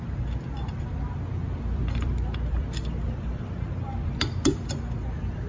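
Small metallic clicks and clinks of a nut and washer on a threaded bicycle axle as it is set into the fork dropouts by hand, with a few sharper clicks around the middle.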